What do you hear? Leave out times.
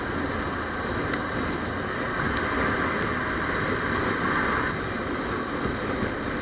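Steady road and engine noise from a vehicle driving along.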